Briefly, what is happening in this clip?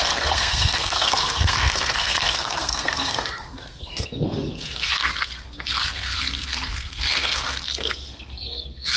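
Water running and splashing in irregular on-and-off bursts.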